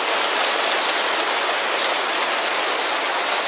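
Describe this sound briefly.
Mild rain falling steadily on a roof and the ground: an even hiss of many small drops, mostly high in pitch, with no let-up.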